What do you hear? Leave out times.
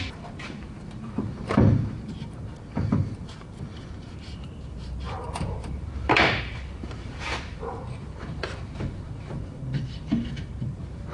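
Workshop handling noises as parts are fitted into a car's engine bay.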